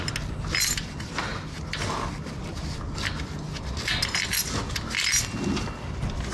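Small metal clinks and scuffs from hands and a rag working over an LS V8's cylinder head around the valve springs, with a cluster of clinks about three and a half seconds in and another about a second later.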